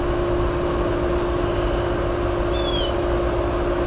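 Steady electrical hum with one constant tone from a Carrier Greenspeed 25VNA060 inverter heat pump outdoor unit called for cooling, its compressor not running. A faint short chirp about three seconds in.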